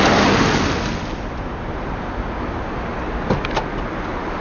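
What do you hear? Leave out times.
A car drives up and pulls to a stop.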